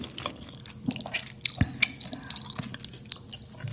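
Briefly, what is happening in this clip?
Close-miked wet eating sounds of a person slurping and chewing glass noodles from spicy malatang broth: many short wet clicks.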